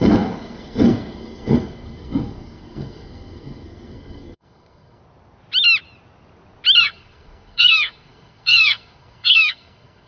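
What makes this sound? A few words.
bird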